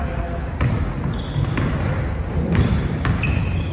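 Basketball being dribbled on a hardwood gym floor, bouncing about once a second. Short high squeaks come in twice, over a low murmur of voices in the hall.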